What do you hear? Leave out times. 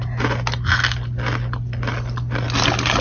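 Chewing and crunching of Takis rolled tortilla chips.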